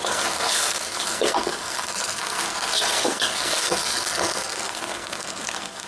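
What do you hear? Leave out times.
Food sizzling in a hot wok.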